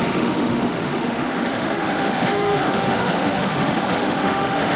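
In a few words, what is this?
machinery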